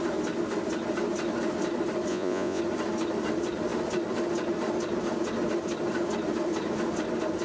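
Oil-fired Shay geared steam locomotive (Westside Lumber No. 12) running, heard from inside its cab: a steady roar with a rapid, even beat of sharp ticks, about four or five a second.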